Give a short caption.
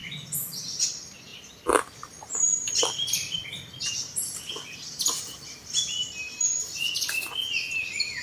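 A chorus of forest birds chirping and whistling, many short calls and pitch glides overlapping throughout.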